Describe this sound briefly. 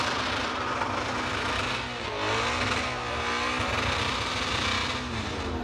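V8 burnout car's engine revving hard as its rear tyres spin and squeal on the pad, the engine note swinging up and down.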